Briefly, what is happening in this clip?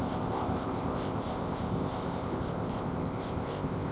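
Llama chewing and rustling dry hay in a wooden trough.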